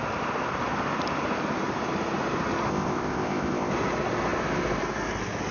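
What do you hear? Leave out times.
Road traffic passing, engines and tyres running steadily.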